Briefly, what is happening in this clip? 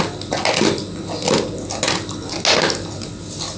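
A dog chewing dry kibble: irregular crisp crunches and clicks.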